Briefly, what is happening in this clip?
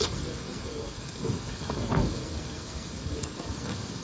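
A knife filleting a walleye on a plastic cutting board: irregular sharp knocks and clicks as the blade and fish hit the board, over soft scraping and cutting sounds.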